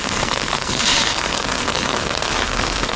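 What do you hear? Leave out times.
Steady rain, a dense patter of drops.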